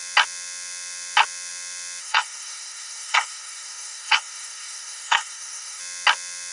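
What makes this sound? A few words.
buzz and ticking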